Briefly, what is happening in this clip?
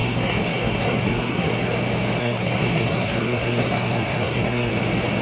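A steady chorus of night crickets chirping continuously at several high pitches, over a constant low hum.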